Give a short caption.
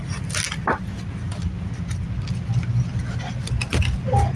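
Paper and wrapping being handled: scattered light taps and rustles.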